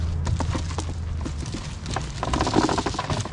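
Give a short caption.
Heavy half-inch steel transport chain clinking and rattling as it is handled.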